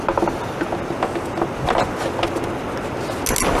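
A few light clicks and knocks of the stock plastic intake duct on a BMW 335i being pushed and seated into place in the engine bay.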